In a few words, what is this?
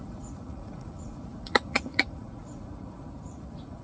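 clicks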